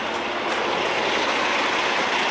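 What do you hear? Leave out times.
Steady noise of an idling diesel semi-truck, swelling and fading slowly.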